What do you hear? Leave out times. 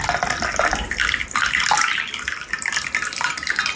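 Hot water poured in a thin stream into porcelain teacups holding herbal tea bags.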